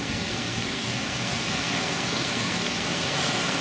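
Steady outdoor street background noise: an even hiss with a low hum underneath and no distinct events.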